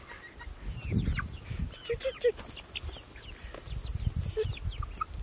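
Young chickens peeping: many short, high chirps that slide in pitch, with a few lower clucks among them. A low rustling runs underneath, heaviest about a second in and again near the end.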